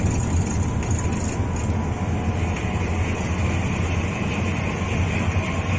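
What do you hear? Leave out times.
Hino RK8 R260 bus driving along, its diesel engine giving a steady low drone under continuous road noise.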